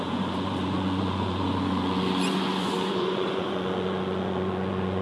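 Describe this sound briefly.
Electric-converted riding lawn mower running: Ryobi 40-volt brushless motors spinning the 21-inch mower blades and driving the wheels, a steady electric hum.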